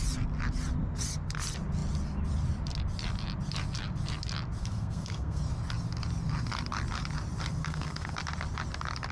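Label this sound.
spray paint can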